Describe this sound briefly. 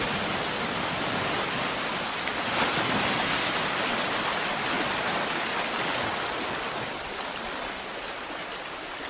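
Waterside outdoor ambience: a steady rush of wind and waves with no tune or voice.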